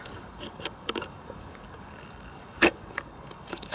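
A few faint clicks and taps of skateboard bearings and a wheel being handled, with one sharper click almost three seconds in, over a low steady rumble.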